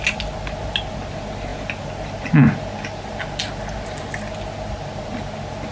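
A person chewing a mouthful of cold chicken wing, with scattered faint mouth clicks and smacks. A short hummed "hmm" comes about two seconds in.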